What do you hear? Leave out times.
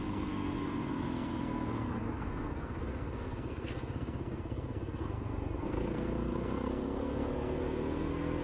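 Yamaha dirt bike's engine idling briefly.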